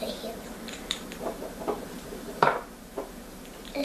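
Small glass nail polish bottles knocking and clinking as they are handled and set down, with several light knocks and one sharper one a little past halfway.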